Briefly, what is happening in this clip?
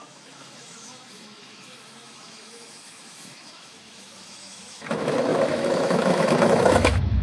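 Skateboard rolling and dropping down a stair set, heard in slowed-down playback.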